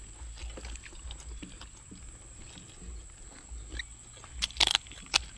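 Close-up chewing and mouth sounds of people eating, over a low rumble, with a sharp crunching bite about four and a half seconds in and a smaller one just after.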